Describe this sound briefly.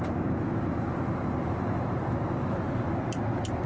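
Steady cabin noise of a Boeing 737-800 in flight: an even rush of airflow and engine noise heard inside the cabin, with a few faint clicks.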